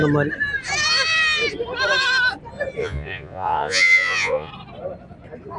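Goat kids bleating several times, with one longer, wavering bleat about half a second in.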